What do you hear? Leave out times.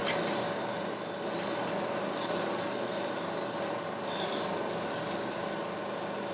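Steady mechanical whirring of a running motor.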